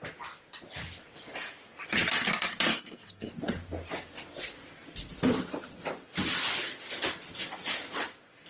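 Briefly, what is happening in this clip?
Tools and cases being picked up, set down and rummaged through on a workbench: irregular clatters, clicks and knocks with short gaps between them.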